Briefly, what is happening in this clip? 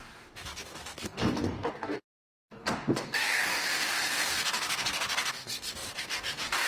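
Rubbing and scrubbing of car cleaning.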